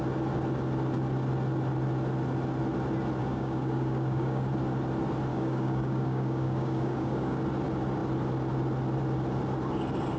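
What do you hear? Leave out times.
Cabin drone of a Boeing 757-200's Pratt & Whitney turbofan engines, heard from a seat beside the engine: a steady rushing noise over a strong low hum that holds one pitch.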